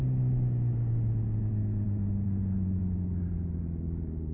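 Suzuki B-King motorcycle engine heard on-board while riding, its revs falling slowly as the rider rolls off the throttle approaching a bend, over a steady rush of wind and road noise.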